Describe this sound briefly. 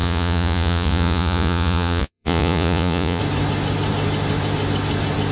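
A 15 kW generator engine running on biogas, with the belt-driven twin-cylinder piston compressor that runs alongside it, makes a steady machine hum.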